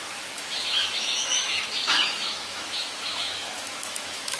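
Birds chirping in the background over the rustle of bottle gourd leaves and stems being stripped by hand, with a louder rustle or snap about two seconds in and a few light clicks near the end.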